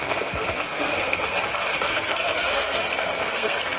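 Cordless screw gun running steadily, driving a screw into a T-shaped toggle drywall anchor and drawing the toggle tight against the back of the drywall.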